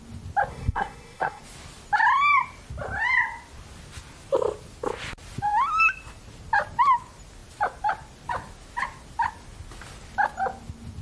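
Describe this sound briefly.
A kitten mewing over and over.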